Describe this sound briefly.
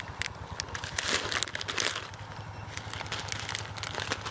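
Plastic chanachur snack packet crinkling and crackling as it is handled, with many irregular clicks over a steady low hum.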